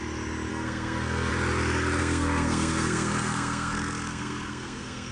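A motor vehicle driving past close by: its engine sound grows, is loudest about two seconds in, then fades away.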